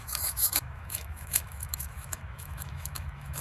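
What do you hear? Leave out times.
Chef's knife scraping the scales off a whole stone bass on a wooden cutting board.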